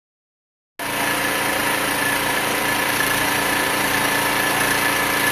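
Small engine running steadily at a constant speed, cutting in abruptly about a second in.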